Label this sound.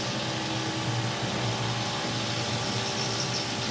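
CNC mill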